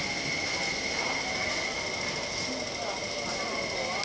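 MTR SP1900 electric train running alongside the platform as it arrives: a steady rush of wheels on rail with a constant high-pitched whine over it.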